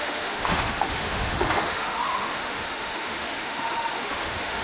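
Floodwater rushing in a torrent down a street, a steady rushing noise with brief louder surges about one and two seconds in.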